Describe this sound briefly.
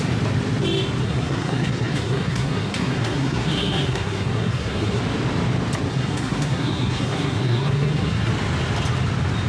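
Steady street traffic noise with several short horn beeps, over light taps of a knife slicing roast pork on a wooden chopping board.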